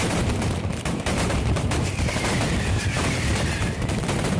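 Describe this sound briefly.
A Pirotecnia Jurado mascletà: firecrackers strung on lines exploding in a dense, continuous barrage of bangs.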